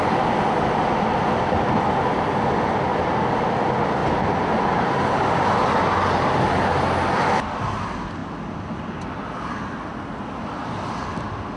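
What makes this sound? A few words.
vehicle engine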